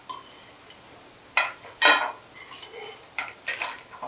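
Steel ladle clinking against a steel frying pan and plate while fried dried red chillies are scooped out of the oil: about six short metallic clicks, the loudest about two seconds in.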